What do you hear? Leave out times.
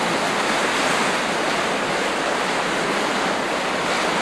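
Steady rushing of wind and sea surf at the shoreline, an even noise with no single events in it.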